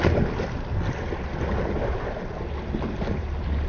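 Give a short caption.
Water churning and splashing around the front wheel of a new Land Rover Defender as it wades slowly through a deep ford.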